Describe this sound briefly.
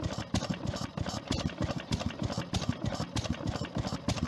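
Vintage single-cylinder stationary engine running steadily with an even, rapid beat of firing strokes.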